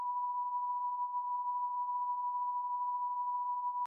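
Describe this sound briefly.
A brief burst of TV static hiss.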